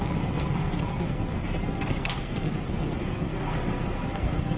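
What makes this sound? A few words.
tractor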